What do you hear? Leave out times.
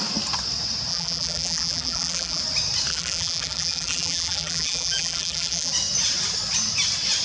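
Steady high-pitched drone of insects, with faint scattered clicks and a few short squeaks.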